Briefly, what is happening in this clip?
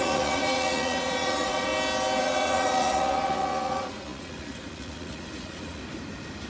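Freight locomotive's air horn sounding a series of chords.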